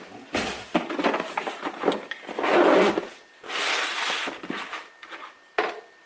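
Cardboard rubbing and scraping as a boxed camera kit is pulled out of a large shipping carton and handled on a wooden table, in several rustling bursts with two light knocks near the end.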